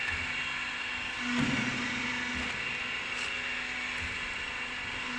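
Roofing-sheet crimping machine running with a steady mechanical whir, and a louder clunk followed by a hum for about a second, twice, about four seconds apart: about one and a half seconds in and again at the end.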